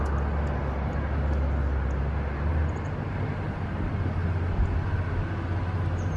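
Steady low outdoor rumble, with a few faint high ticks and a short falling squeak near the end from Anna's hummingbirds at a sugar-water feeder.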